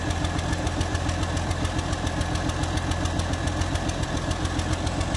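Turbocharged Allis-Chalmers diesel engine running at a steady speed, its exhaust giving a loud, even train of rapid firing pulses.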